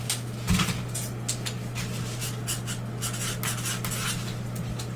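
Light handling noises on a desk: scattered small clicks, scrapes and rubs, with a soft knock a little under a second in, over a steady low hum.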